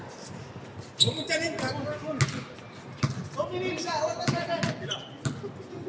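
A basketball bouncing on an outdoor hard court, a handful of separate bounces, with players' voices calling out over it.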